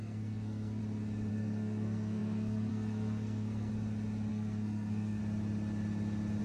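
Diesel engine of a Volkswagen Constellation truck running steadily on the move, heard inside the cab as a constant low drone.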